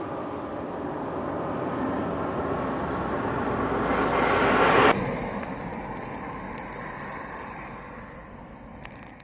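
Road noise of a vehicle on asphalt, growing steadily louder as it approaches and cut off abruptly about five seconds in. After that, quieter outdoor noise fades away, with a few faint clicks near the end.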